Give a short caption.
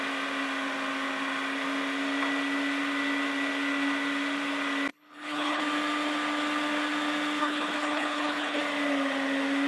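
Electric meat grinder's motor starting up and running with a steady hum as it grinds gooseberries, garlic and hot peppers.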